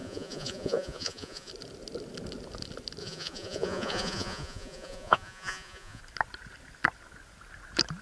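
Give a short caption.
Underwater ambience: muffled water gurgling and sloshing.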